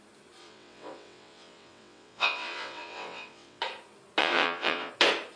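A table knife scraping chopped feta off a wooden cutting board into a salad bowl, with knocks of the knife and board against the bowl's rim. A faint knife tap comes about half a second in, then from about halfway a scrape lasting about a second, followed by several short, sharp scrapes and knocks.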